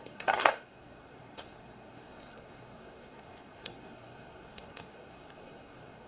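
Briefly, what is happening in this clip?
Metal clinks and ticks of a wrench and fittings as hands unfasten the throttle cable and choke linkage on a Kawasaki KLR650's Keihin CVK carburetor.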